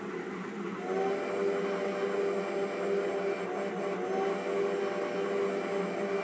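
DC-powered N-scale model trains running: a steady electric-motor whir with wheel hum, which grows louder about a second in and holds through a slight waver.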